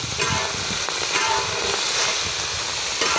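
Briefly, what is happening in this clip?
Raw chicken pieces sizzling in hot oil on a large iron tawa, with a metal spatula scraping and clicking against the pan as the meat is stirred.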